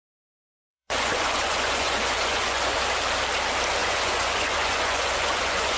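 Shallow river running over rocks: a steady rush of water that starts about a second in, after a moment of silence.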